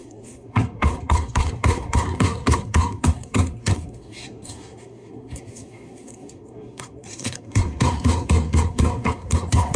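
Kitchen knife striking garlic cloves on a wooden cutting board in quick, even taps, about five a second. There are two runs of a few seconds each, with a pause of about four seconds between them.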